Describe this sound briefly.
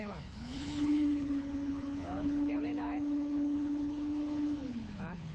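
Concrete poker vibrator running with a steady hum as it compacts wet concrete in a roof slab.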